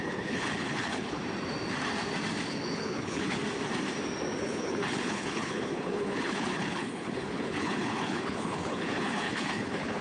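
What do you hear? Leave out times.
Freight cars rolling past close by: a steady rumble of steel wheels on rail with repeated clacking as the wheel sets pass over the rail joints.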